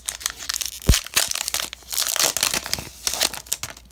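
Foil wrapper of a Pokémon XY Evolutions booster pack being torn open and crinkled as the cards are pulled out, with a short dull thump about a second in and a dense burst of crinkling after two seconds.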